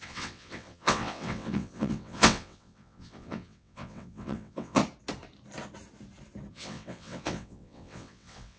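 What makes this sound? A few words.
laptop cover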